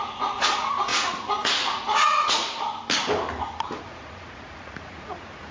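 Chickens squawking and clucking as one is shooed out, with about five loud, sharp squawks in the first three seconds. It turns quieter from about four seconds in.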